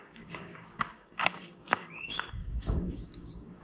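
Footsteps on a dirt forest path, about two steps a second, with short bird chirps about halfway through and a brief low rumble a little before three seconds in.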